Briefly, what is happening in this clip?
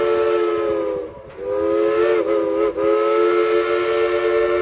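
Steam locomotive whistle on former White Pass & Yukon 192 blowing a chord of several notes at once.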